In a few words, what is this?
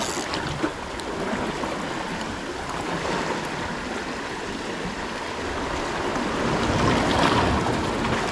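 waves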